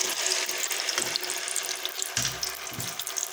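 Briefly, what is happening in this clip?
Garlic, ginger, onion and tomato paste sizzling and crackling in hot oil in a pot.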